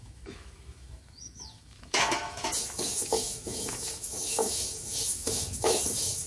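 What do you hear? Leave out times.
Sesame seeds dry-roasting in a pan while being stirred.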